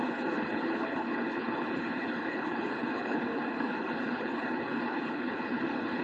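Yaesu transceiver's speaker giving out steady radio static and hiss on CB channel 4 (27.005 MHz) between transmissions, with faint steady whistles of interference running through it.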